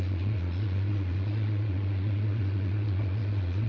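A steady low hum over a constant rushing noise, unchanging and with no knocks or breaks.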